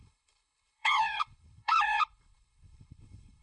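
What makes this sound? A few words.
goose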